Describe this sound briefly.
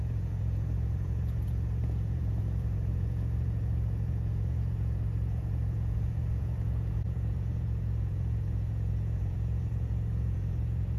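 Toyota Camry engine idling steadily.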